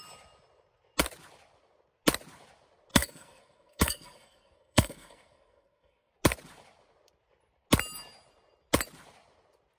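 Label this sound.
pistol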